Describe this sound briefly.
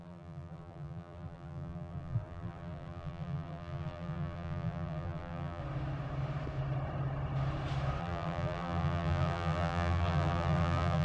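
EMD WDP-4D diesel-electric locomotive approaching at speed, its two-stroke V16 engine giving a steady low drone that grows steadily louder.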